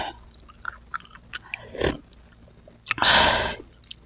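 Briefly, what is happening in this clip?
Close-up mouth sounds of eating Indomie instant noodle soup: a handful of short, noisy slurps of noodles and broth, with chewing and small clicks in between.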